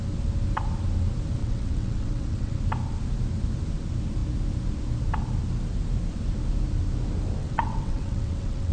Downe, NJ, USA - wild turkey scuffle
I'm not sure of what happens to the wild turkey at the conclusion of this recording. A barred owl hoots from a nearby tree shortly before the obvious scuffle.